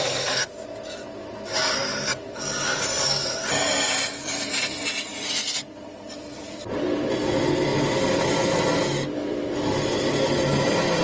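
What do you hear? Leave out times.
Turning tool cutting into a wooden blank spinning on a lathe: a rough, steady scraping of shavings coming off the wood. It breaks off briefly several times as the tool is lifted from the wood.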